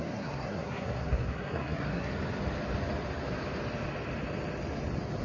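Hitachi Zaxis 350 hydraulic excavator's diesel engine running steadily, with an even low rumble.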